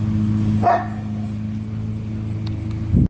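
A steady low mechanical hum with a single short dog bark about a second in. The sound cuts off abruptly near the end.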